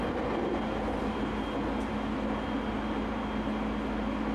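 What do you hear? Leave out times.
JR 209 series 0-type electric train motor car running at speed, heard from inside the car.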